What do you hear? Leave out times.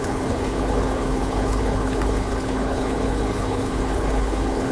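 Steady low machine hum with a constant tone and an even background hiss.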